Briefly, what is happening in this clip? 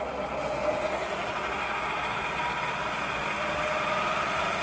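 ZF 63 V-drive marine transmission with newly replaced clutches spinning on a test dyno: a steady mechanical whine with several even tones, growing slightly louder. It runs nice and quiet, the sign that the rebuilt gearbox passes its test.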